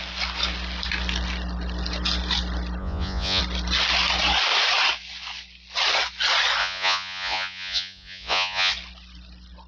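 A thin plastic shopping bag rustling and crinkling as it is handled. The sound comes in irregular bursts and is loudest about three and a half to four and a half seconds in.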